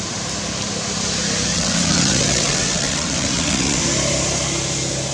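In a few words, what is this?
vehicle engine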